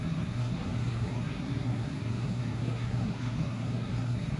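Interior running noise of a 2006 AnsaldoBreda P2550 light rail car in motion: a steady low drone with an even rumble over it.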